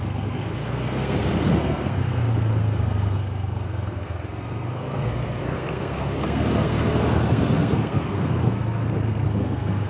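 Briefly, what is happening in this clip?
Honda CRF motorcycle's single-cylinder engine running as it is ridden slowly, a low hum whose level swells and eases.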